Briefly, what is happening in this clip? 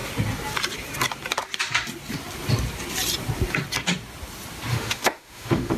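Cardboard packaging and paper inserts being handled on a wooden tabletop: irregular rustles, light taps and small knocks as a box tray and cards are slid about and picked up.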